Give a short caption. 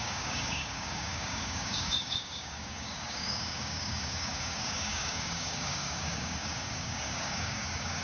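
Steady road traffic noise from passing vehicles' engines and tyres, with a few brief high tones now and then.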